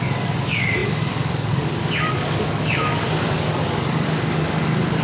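Forest ambience with a bird giving three short whistled calls, each sliding down in pitch, about a second in, two seconds in and three seconds in, over a steady low hum.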